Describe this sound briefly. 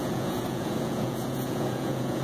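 Steady rushing air noise with a low hum, the running fans and refrigeration unit of a walk-in cooler.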